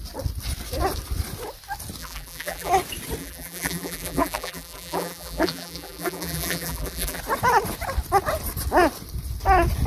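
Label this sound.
puppy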